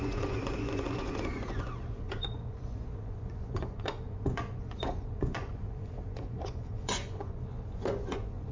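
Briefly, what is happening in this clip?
Stand mixer motor running steadily.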